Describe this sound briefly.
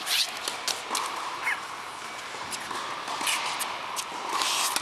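Tennis rally on an indoor court.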